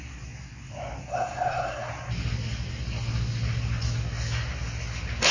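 A rooster crowing once, faint, for about a second and a half, with a wavering pitch. A steady low hum comes up about halfway through, and a sharp knock near the end is the loudest sound.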